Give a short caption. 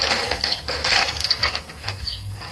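Plastic pull-along toy dragged by its string across patio tiles, its wheels and inner mechanism rattling and clicking, with a couple of brief pauses as the pulling stops and starts.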